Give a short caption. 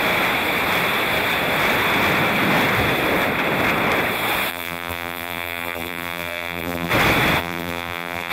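Rushing water and wind buffeting the microphone as a surf craft rides a breaking wave.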